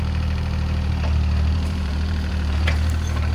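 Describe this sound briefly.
CAT 303C CR mini excavator's diesel engine running steadily, with a few sharp knocks over it.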